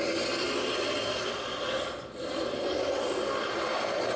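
An RC car's motor and drivetrain whirring as it drives across a wooden floor, heard up close from on board. The sound drops briefly about two seconds in, then builds again toward the end.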